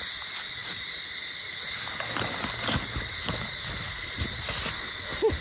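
Steady high drone of insects such as crickets, with faint rustling and soft footsteps on grass as someone walks through a screen tent's fabric door. A couple of brief pitched chirps stand out near the end.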